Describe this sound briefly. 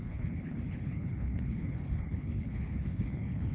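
Outdoor background noise: a steady low rumble, with a faint high hum and a few soft scattered ticks.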